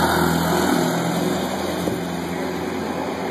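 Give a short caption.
Road traffic: a motor vehicle passing.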